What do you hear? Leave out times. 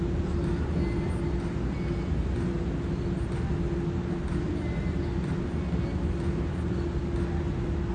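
Steady low rumble of room noise in a large gymnasium.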